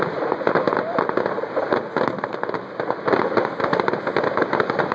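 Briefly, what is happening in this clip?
Fireworks crackling: a dense, continuous stream of rapid pops.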